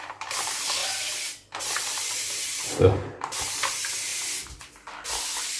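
Xiaomi plastic trigger spray bottle misting water in four steady hissing sprays of about a second or more each. Each spray keeps going after a single squeeze of the trigger, because an air channel inside the bottle holds the pressure.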